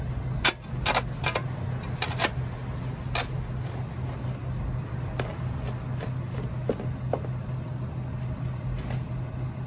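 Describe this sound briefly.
Rear-loader garbage truck's engine idling with a steady low hum.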